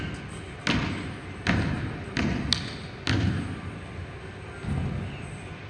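Basketball bouncing on a hardwood gym floor, about nine irregular bounces roughly a second apart. Each bounce echoes around the large hall.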